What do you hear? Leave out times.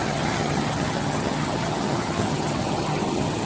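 Steady rush of river water running over rocks and small cascades, an even hiss with no other sound on top.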